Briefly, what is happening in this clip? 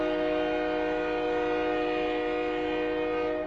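Diesel freight locomotive's air horn sounding the grade-crossing signal, long, long, short, long, each blast a chord of several notes at once. A steady low drone runs underneath.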